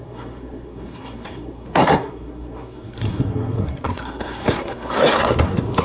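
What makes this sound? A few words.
handling noise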